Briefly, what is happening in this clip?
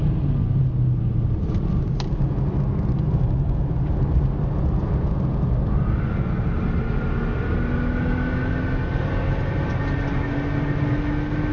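Nissan GT-R R35's twin-turbo V6 with a Nismo titanium exhaust, heard from inside the cabin on track.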